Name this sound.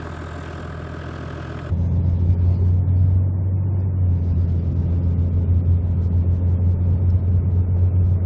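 car engine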